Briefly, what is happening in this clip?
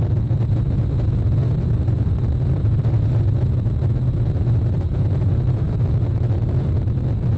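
A loud, steady low rumble on an outdoor nest-camera microphone.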